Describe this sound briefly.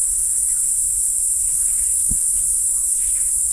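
Steady high-pitched insect chorus running without a break.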